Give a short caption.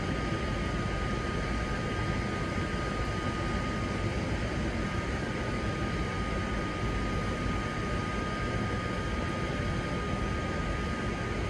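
Outdoor railway station ambience: a steady rumble and hiss with one constant high-pitched whine, and no distinct passing train or announcement.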